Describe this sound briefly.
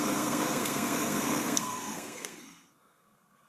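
Moulinex Masterchef 750 food processor motor running with an empty bowl, a steady hum.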